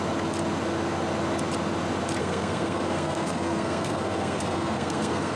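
Steady drone of heavy construction machinery at a bridge-girder worksite, with a constant low hum running under it. Faint, short high clicks are scattered through it.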